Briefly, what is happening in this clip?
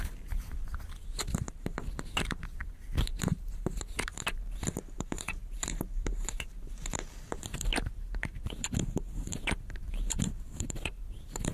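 Close-miked ASMR mouth sounds.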